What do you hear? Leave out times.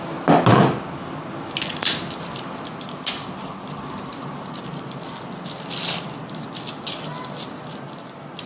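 Shallots being peeled by hand with a small knife: dry, papery skins crackling and tearing in short, scattered clicks.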